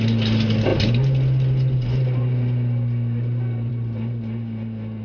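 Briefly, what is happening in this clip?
Renault Clio Sport rally car's four-cylinder engine heard from inside the cabin, running at a steady, moderate pitch.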